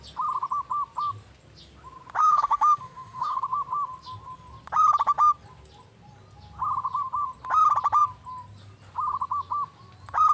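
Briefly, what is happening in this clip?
Zebra dove (perkutut) singing.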